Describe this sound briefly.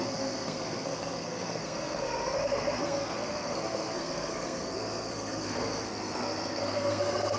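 Diesel engines of a JCB 3DX backhoe loader and a farm tractor running steadily at work: a constant engine drone with a steady high hiss above it, swelling a little at times.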